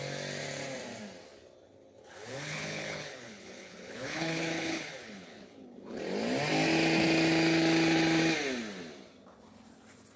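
A chainsaw's small two-stroke engine revved in four bursts. Each burst climbs to a steady high pitch and drops back to idle. The last is the longest and loudest, held for about two and a half seconds near the end.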